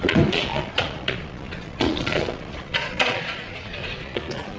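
Hands slapping and squelching wet seasoning into a whole raw pig in a pan: irregular sharp wet slaps and knocks, several close together in the first half.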